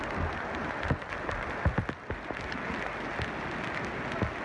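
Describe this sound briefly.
Heavy rain pouring onto a stone-paved courtyard.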